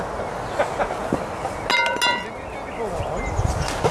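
Rusty steel crowbar clanking twice against metal, the two strikes a quarter second apart about two seconds in, each ringing briefly. A few lighter knocks come before them.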